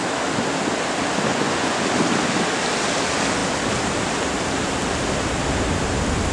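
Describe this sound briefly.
Wind buffeting the microphone over the steady rush of sea water past a ferry's hull, with a low steady hum underneath.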